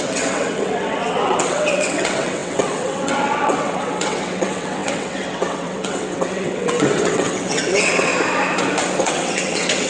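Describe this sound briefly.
Badminton hall sounds: sharp racket-on-shuttlecock strikes at irregular times from rallies on the courts, over chatter of voices and a steady low hum.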